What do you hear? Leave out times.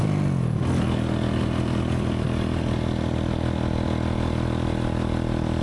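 Small motorcycle engine running under way with several people aboard.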